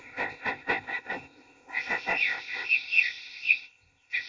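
A quick run of short honking calls, about five in the first second and a half and a few more around two seconds in, followed by higher chirping notes over a hiss that return briefly near the end.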